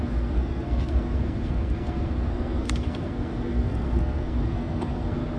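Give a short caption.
Small clicks of washers and bolts being handled while a car's rear diffuser is fastened on, over a steady low hum.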